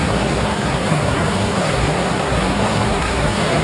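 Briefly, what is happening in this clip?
Steady rushing noise in a private jet's cockpit in flight: airflow and engine noise, heaviest in the low range.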